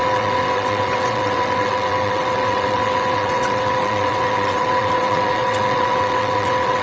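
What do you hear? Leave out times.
A steady, unchanging hum with a fixed pitch, and a few faint clicks.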